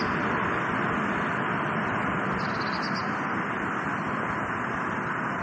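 Steady outdoor background hiss at the lakeshore, with two faint, brief high chirps: one at the start and one about two and a half seconds in.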